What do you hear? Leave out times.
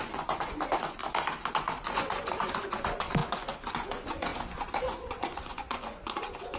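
Hooves of several ridden horses clip-clopping on a concrete road in a quick, irregular run of sharp clacks.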